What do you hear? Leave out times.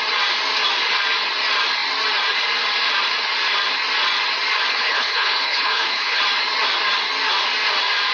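Countertop electric blender running steadily as it blends a liquid papaya-and-milk shake.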